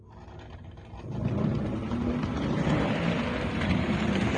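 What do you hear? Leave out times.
American Flyer model steam locomotive running past close by on the layout, its motor and wheels whirring and clattering on the track.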